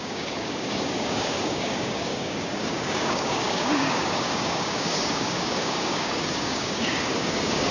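Ocean surf breaking and washing up a sand beach close by, a steady rushing noise.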